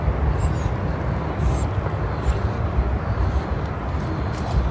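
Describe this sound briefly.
Steady low rushing outdoor noise beside a river.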